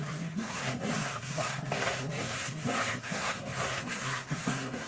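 Floor-polishing cloth rubbed back and forth across a concrete floor under a bare foot, in quick regular scrubbing strokes, about three a second.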